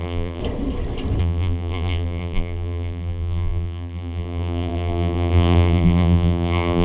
Punnetts Town, UK - Wire Fence in the Wind
Storm Barbara brought wet and windy weather to the north of the UK in particular. In the south it was less powerful and blew through on the evening of the 23rd December. First attempt at a contact mic recording using DIY piezo mic with Tascam DR-05 recorder.
Heathfield, UK, 23 December